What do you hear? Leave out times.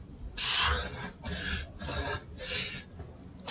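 A man's hard, hissing breaths out through the mouth during burpee push-ups.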